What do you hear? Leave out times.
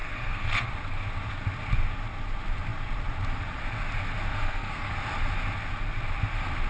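Steady wind rush over a helmet-mounted GoPro during a fast downhill bicycle ride.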